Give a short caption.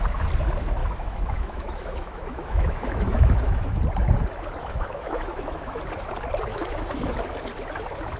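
Flowing river water with a hooked Atlantic salmon splashing and thrashing at the surface close by.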